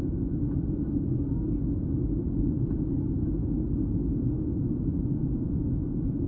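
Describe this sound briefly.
Cabin noise of a Boeing 737-700 in descent, heard from a window seat over the wing: the CFM56 engines and airflow make a steady, low rumble.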